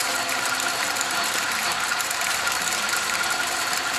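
1927 South Bend 9-inch metal lathe running just after switch-on, its 1/3 hp electric motor driving the belts and gear train with a steady whine over a dense, even rattle.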